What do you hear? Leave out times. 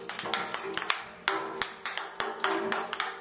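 A small toy ball clicking and clattering against the hard surface of an empty bathtub as a kitten bats and chases it: many sharp, irregular clicks, each with a brief ring.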